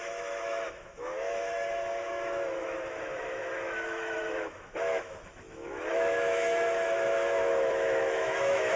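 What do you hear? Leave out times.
Steam locomotive's chime whistle sounding a chord in four blasts, long, long, short, long: the grade-crossing signal. After the last blast, the train's steady running noise as it rolls past.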